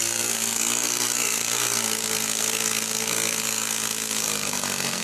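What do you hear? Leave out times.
Garden tractor engines running hard while towing a weight-transfer pulling sled. The engine pitch sags and recovers several times as the engines labour under the sled's load.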